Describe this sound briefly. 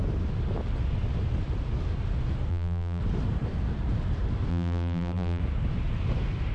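Heavy wind buffeting the microphone while riding at speed on a Stromer ST2 speed e-bike: a loud, steady low rumble.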